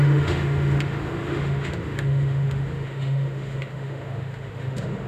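A screwdriver turning small screws out of a plastic toy RC car body, giving faint scattered ticks and clicks. Under them runs a low hum that fades out about three and a half seconds in.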